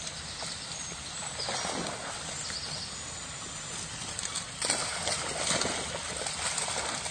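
Two spaniels, an English springer and a cocker spaniel puppy, wading into a river and swimming, their splashing getting busier from about four and a half seconds in.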